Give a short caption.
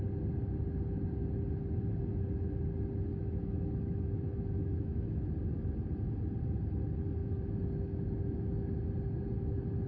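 Airbus A320 cabin noise: the engines and the airflow make a steady, loud rumble with a constant hum running through it.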